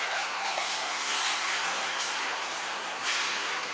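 Ice hockey game on the rink: a steady hiss of skates on the ice with a few sharp scrapes of blades cutting and stopping.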